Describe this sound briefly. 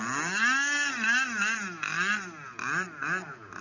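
Radio-controlled speedboat's motor running at speed across the water.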